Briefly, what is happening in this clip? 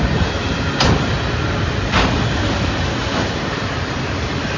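Autorack freight cars rolling past on the rails: a steady noise of steel wheels on track.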